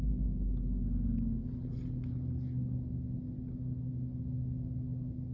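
Steady low hum made of several held low tones. A deep rumble under it fades out in the first couple of seconds, and a few faint clicks come about two seconds in.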